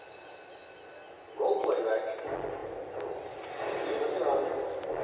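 Indistinct voices in a room, louder from about one and a half seconds in, with faint steady high tones before that and a low rumble from about halfway.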